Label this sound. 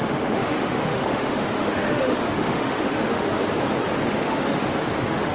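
river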